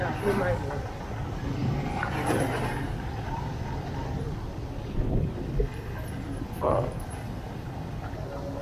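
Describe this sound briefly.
Motorcycle engine running at low speed, a steady low hum throughout, with voices of people in the street rising over it several times.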